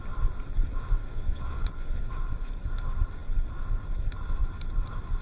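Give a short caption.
Mountain bike rolling along a dirt forest track, heard through a handlebar-mounted camera: a steady rumble of the tyres on the ground mixed with wind on the microphone, broken by frequent sharp knocks and rattles as the bike goes over bumps.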